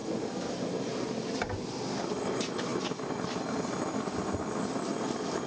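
A steady mechanical drone in the room, unchanging throughout, with a couple of faint clicks about one and a half and two and a half seconds in.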